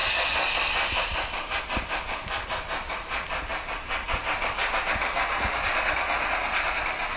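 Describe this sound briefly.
Sound decoder of a Roco H0 model of the kkStB 109 steam locomotive.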